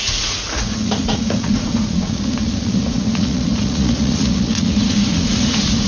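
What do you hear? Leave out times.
Stir-frying in a carbon-steel wok over a gas wok burner: food sizzling and hissing while the metal ladle clanks and scrapes against the wok.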